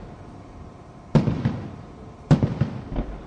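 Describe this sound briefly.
Aerial firework shells bursting in a display.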